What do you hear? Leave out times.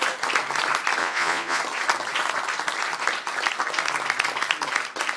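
A roomful of people applauding, dense steady clapping.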